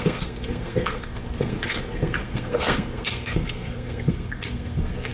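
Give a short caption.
Small metal parts of a Ford 6R80 automatic transmission clicking and clinking as they are handled.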